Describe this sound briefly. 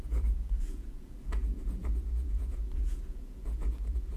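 Pen writing on paper in a spiral-bound grid notebook: steady scratching strokes with the soft tap of the pen on the pad, in runs broken by short pauses.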